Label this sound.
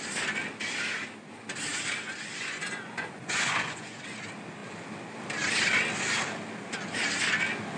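machinery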